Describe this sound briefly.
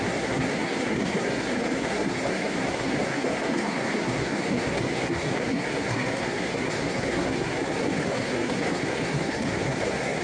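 Steady rushing of a shallow stream running over rocks.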